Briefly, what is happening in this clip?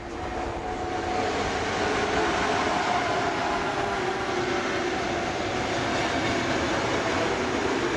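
Electric locomotive hauling a rake of passenger coaches passing close by.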